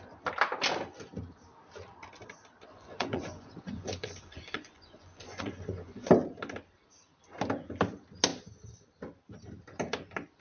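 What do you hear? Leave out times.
Scattered clicks, knocks and scrapes of pliers working at a fastener behind a car's carpeted trunk lining.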